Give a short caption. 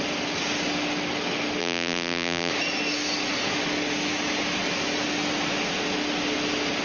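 Beam panel saw and its dust extraction running: an even, loud rushing noise under a steady hum, with no separate cut standing out.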